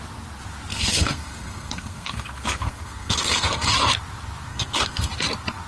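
Matches being struck on a matchbox to light a wood fire: a few short dry scratches, the longest about three and a half seconds in, with small clicks between.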